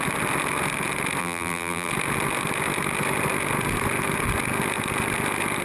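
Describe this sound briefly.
Sport motorcycle riding at steady road speed, its engine running under a heavy rush of wind noise on the bike-mounted camera's microphone.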